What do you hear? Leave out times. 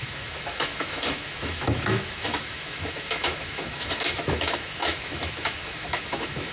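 Thin aluminum sheet crackling and clicking irregularly as it is handled and its edges are glued and pressed down.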